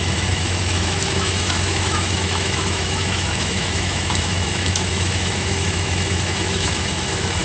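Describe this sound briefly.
Steady low hum with a faint hiss around a saucepan of water boiling on a gas hob, with a few faint ticks.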